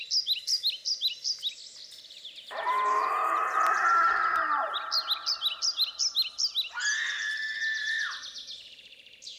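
Birdsong: quick runs of short, high, falling chirps, about five a second. About two and a half seconds in, a louder, lower, drawn-out cry lasts about two seconds. A shorter steady call follows near the end.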